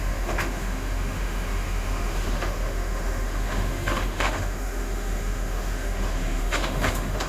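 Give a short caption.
JCB tracked excavator's diesel engine running steadily under load while the bucket digs and pulls a tree stump out of the ground, with a few sharp knocks and cracks along the way.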